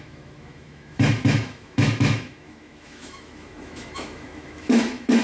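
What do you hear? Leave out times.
A handheld microphone being tapped and heard through the sound system: sharp thumps with a short ring-out, in pairs.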